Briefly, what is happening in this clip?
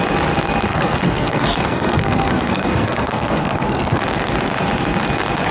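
Steady noisy rumble of a departing Airbus A330's jet engines as the airliner climbs away, with a scatter of crackles.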